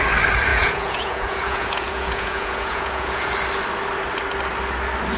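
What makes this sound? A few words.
fishing reel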